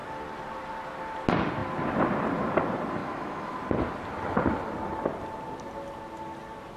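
Aerial firework shells bursting: one sharp, loud bang about one and a half seconds in, then five or six smaller bangs over the next few seconds, each trailing off in a short echo.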